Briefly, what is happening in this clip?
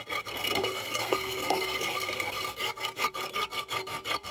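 Roasted cumin seeds and black peppercorns being ground to powder by hand, rubbed with repeated, uneven scraping strokes.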